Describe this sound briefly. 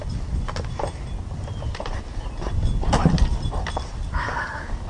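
A towel rubbing over a wet German shepherd's coat, with dense rubbing and handling noise close to the microphone and scattered knocks and clicks.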